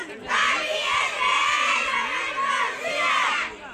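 A troupe of schoolgirls shouting together in unison: one loud, drawn-out group yell that starts about half a second in and lasts about three seconds.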